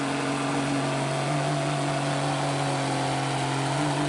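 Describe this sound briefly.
Lifted mud truck's engine held at high, steady revs as the truck churns through a deep mud pit. The pitch shifts slightly a few times without ever dropping off.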